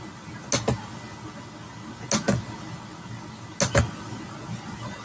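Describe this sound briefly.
A computer mouse being clicked.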